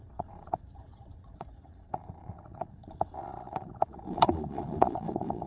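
A cloth rubbing and scrubbing on car floor carpet, with scattered sharp clicks and knocks. The rubbing is heaviest in the second half, and the loudest knock comes a little past the middle.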